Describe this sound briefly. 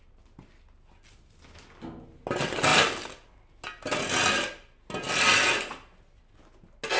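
Shovel blade scraping across a concrete slab as it scoops up dirt, six rough scrapes at uneven intervals with faint knocks and rattles between.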